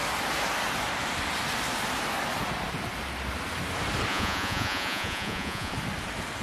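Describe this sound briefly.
Road traffic on a wet, slushy road below: a steady hiss of tyres that swells and fades as vehicles pass, with wind buffeting the microphone.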